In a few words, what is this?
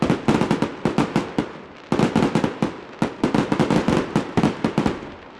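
fireworks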